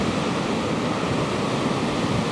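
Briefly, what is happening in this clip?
Surf breaking on a sandy beach, a steady, even rushing roar mixed with wind.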